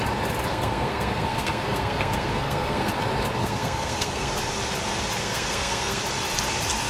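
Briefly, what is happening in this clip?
Steady machine hum and rushing, bubbling water from a live-bait shrimp tank's pump and aeration, with a constant thin whine running through it and a few faint clicks.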